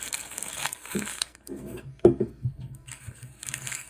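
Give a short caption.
Plastic packaging crinkling and rustling in irregular bursts as a clear plastic tray and sealed plastic bags are handled and opened.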